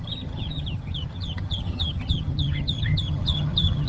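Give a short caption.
A brood of newly hatched Pekin ducklings peeping nonstop in rapid, high-pitched chirps, with occasional rustles and knocks from the nest straw.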